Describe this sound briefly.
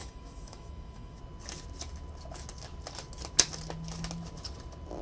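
Trading cards in rigid plastic top loaders clicking and clacking against one another as a stack is shuffled and sorted by hand. There is a string of short taps.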